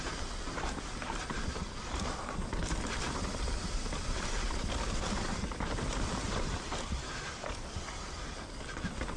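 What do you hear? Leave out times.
Mountain bike rolling down a rough, loose trail: tyres grinding over rock and gravel, with a constant stream of small knocks and rattles from the bike, over a low rumble of wind on the microphone.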